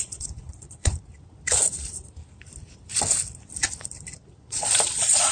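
Irregular rustling and scraping as an engine-compartment wiring harness is handled and pulled free, with one sharp click a little over half a second in.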